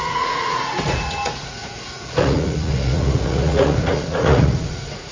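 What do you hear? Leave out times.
Keisei electric train heard from the driver's cab.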